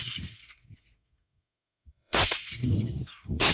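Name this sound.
rifle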